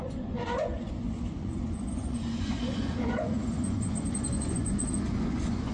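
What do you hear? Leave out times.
Tatra K3R-NT articulated tram approaching and running past on street track, a steady low rumble and hum that grows as it nears.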